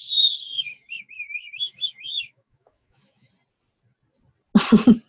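A high, whistle-like chirping that wavers quickly up and down in pitch for about two and a half seconds. A short vocal sound follows near the end.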